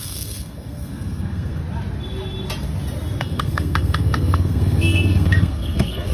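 Water hissing off a hot iron dosa griddle, dying away within the first second. A quick run of about eight light metal clinks follows from the ladle and steel bowl, then a low vehicle rumble that builds and cuts off near the end.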